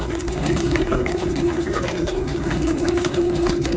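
Freshly cooked moussaka bubbling and crackling with small irregular pops in the hot inner pot of a Bosch AutoCook Pro multicooker just opened at the end of cooking, over a steady hum.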